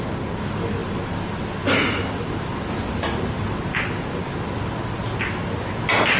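Carom billiard balls clicking during a shot: the cue striking the cue ball and the balls knocking together. About four sharp clicks spread over several seconds, the loudest near the end.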